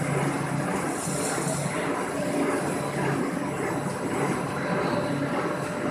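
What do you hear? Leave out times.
Corrugated cardboard production line and its stacker running: a steady, dense mechanical clatter over a constant low hum.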